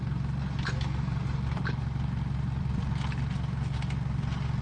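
Farm machine engine idling steadily with a pulsing low hum, as workers handle the steel mesh track mats: sharp metallic clinks about one and two seconds in.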